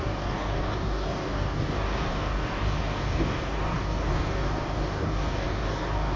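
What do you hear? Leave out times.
Boat engine running steadily while the boat is under way at sea: a constant low, evenly pulsing hum with several steady tones above it.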